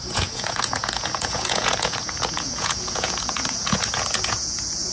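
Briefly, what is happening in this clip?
Cat eating from a ceramic bowl.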